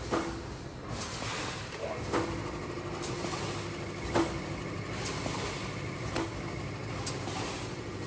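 Automatic steel wire welded mesh machine running: a sharp clank every two seconds, each stroke of its working cycle, with lighter ticks between, over a steady machine hum.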